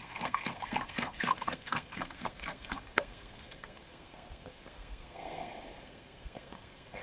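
Water glugging out of a plastic canister into a metal mug for about three seconds, then fainter sounds of drinking and breathing out.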